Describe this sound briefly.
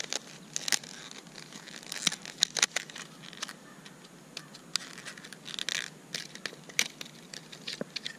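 A clear plastic blister pack holding a fishing lure being torn and pried open by hand: irregular crinkling and crackling of the plastic with many sharp clicks and snaps.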